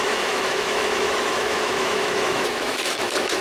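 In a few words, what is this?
piping bag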